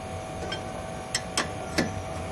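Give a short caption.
Hand tools and metal parts clicking and tapping irregularly under a truck chassis, opening with a dull knock, over a faint steady hum.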